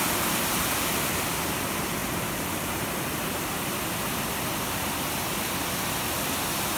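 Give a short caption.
Gulf of Mexico surf.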